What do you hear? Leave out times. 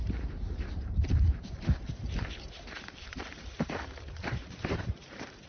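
Footsteps of a person walking on a dirt trail patched with snow: an irregular series of steps.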